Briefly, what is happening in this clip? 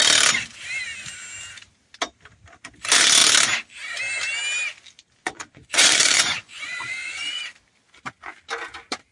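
Milwaukee Fuel cordless impact wrench hammering lug nuts loose on a car wheel in a series of short bursts, several beginning with the motor's rising whine.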